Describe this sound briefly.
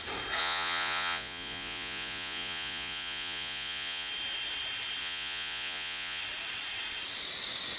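Steam locomotive standing and hissing steam.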